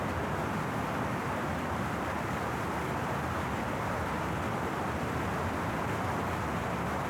W 50th St, New York, NY, USA - Avenue of the Americas Fountain
Recording of Avenue of the Americas Fountain that features a small waterfall.
New York, United States, 23 August 2022, 17:23